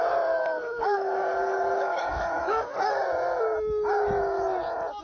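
A dog howling: a string of long drawn-out howls, about four, one after another with short breaks between them.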